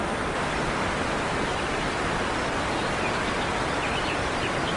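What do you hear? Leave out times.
Steady rushing ambient noise, even throughout, with faint short high chirps, like distant birds, scattered through it.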